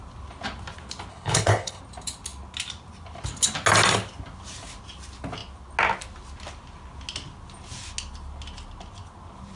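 Scattered clicks and knocks of hard equipment being handled on a tabletop, the loudest about four seconds in, with a few fainter ticks in between.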